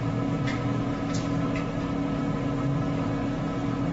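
Low steady hum of room noise with a few soft ticks during the first two seconds.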